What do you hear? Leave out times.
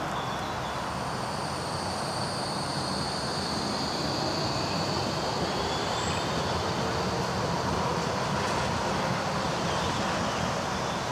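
Tram pulling away round the curve of a turning loop: a steady rumble of wheels and running gear.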